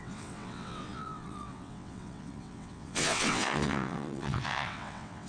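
A shotgun shot about three seconds in, a loud crack with a long fading tail, followed about a second and a half later by a fainter bang.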